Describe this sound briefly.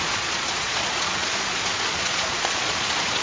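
Steady rain pattering on window glass: an even hiss with many small drop taps scattered through it.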